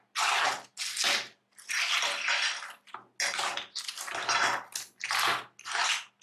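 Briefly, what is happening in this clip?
Fried chicken wings being turned and coated in thick hot sauce in a nonstick pan with a spatula and basting brush.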